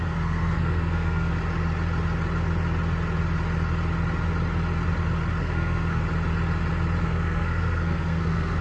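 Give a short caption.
Deutz-Fahr Agrotron 6180 tractor's six-cylinder diesel engine idling at a steady, low pitch.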